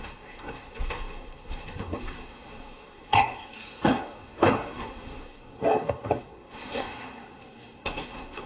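Kitchen clatter: dishes, utensils and glassware knocking and clinking in a string of separate sharp knocks, the three loudest falling between about three and five seconds in.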